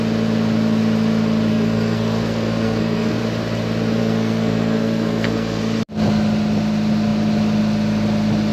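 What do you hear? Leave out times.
Motorboat engine running steadily at a constant speed, heard loud from on board.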